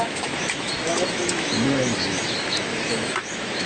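Stones knocking together as they are handled and stacked into a dry stone wall, a few sharp clacks, the clearest near the end. Small birds chirp in short rising calls throughout.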